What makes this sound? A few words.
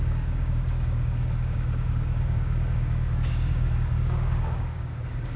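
car engine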